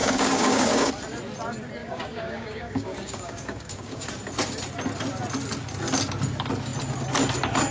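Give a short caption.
Table football game on a wooden foosball table: quick sharp clacks and knocks of the ball and plastic players against the metal rods and wooden sides, under people talking.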